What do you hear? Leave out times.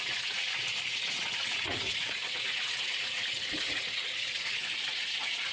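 Chicken pieces deep-frying in hot oil in a wok, with a steady sizzle full of fine crackles.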